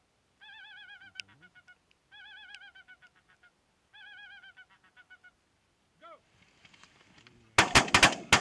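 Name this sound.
goose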